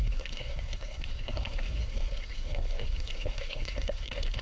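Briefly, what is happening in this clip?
Underwater sound picked up by a GoPro in its waterproof housing, dipped under a kayak.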